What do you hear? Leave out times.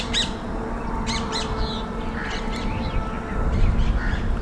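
Wild birds calling.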